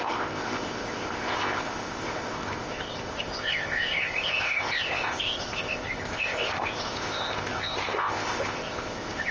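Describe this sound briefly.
Birds chirping in short, scattered calls over the steady rush of a flowing river and weir.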